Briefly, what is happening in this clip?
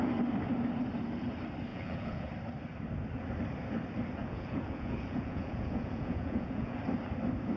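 A narrow-gauge (27.5-inch) sugar-mill steam train running past.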